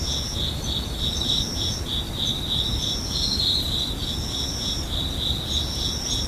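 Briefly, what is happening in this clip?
A chorus of Japanese autumn singing insects. One keeps up a continuous rapid trill.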